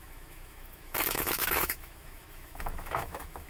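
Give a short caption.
A well-worn tarot deck being shuffled by hand.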